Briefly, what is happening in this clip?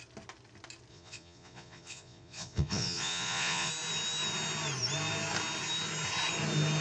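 Stainless immersion (stick) blender running in a bowl of coffee soap batter.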